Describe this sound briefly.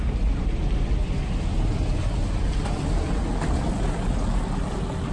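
Wet city street ambience.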